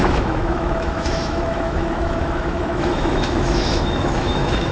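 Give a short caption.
Loaded touring bicycle rolling over cobblestones: a steady rough rumble.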